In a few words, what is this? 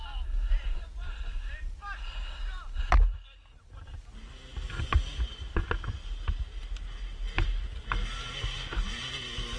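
dirt bike engine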